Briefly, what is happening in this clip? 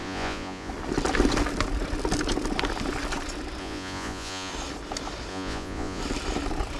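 Mountain bike rolling over a dirt singletrack: tyre noise over the trail, with frequent clicks and rattles from the bike over bumps, and a low rumble of wind on the microphone.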